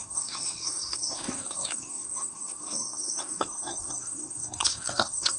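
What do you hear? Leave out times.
Close-miked eating by hand: wet chewing and lip smacks with scattered soft clicks, and fingers squishing and mixing rice with curry on a plate.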